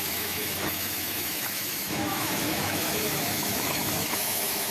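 Pegasus industrial flatlock sewing machine running steadily at speed, stitching a seam, a continuous loud whir.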